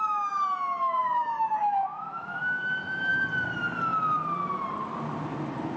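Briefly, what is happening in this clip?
Fire apparatus siren wailing.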